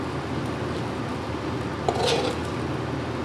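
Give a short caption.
Metal ladle scraping and clinking against a metal wok as fried rice is stirred and turned, a handful of sharp clinks spread through.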